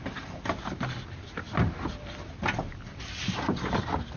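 Plastic air box and air bridge intake assembly being set back onto the engine and pressed into place: a few faint plastic knocks and rustles, the clearest about two seconds in.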